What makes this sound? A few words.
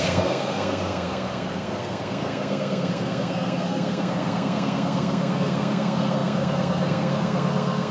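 truck engine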